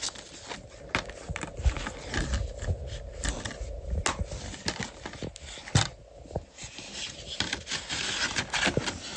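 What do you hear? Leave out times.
Hands handling a plastic Blu-ray case and its paper insert: scattered sharp clicks and snaps of the case with bursts of rustling.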